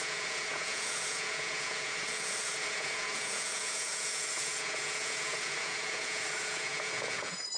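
Metal lathe running under a light facing cut: the steady hum of the machine with the scraping hiss of the tool cutting across the end of the workpiece. The sound stops abruptly just before the end.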